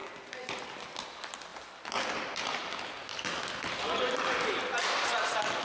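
A futsal ball being kicked and bouncing on a wooden sports-hall floor, a string of sharp knocks, mixed with players calling out; the play gets louder about one and a half seconds in.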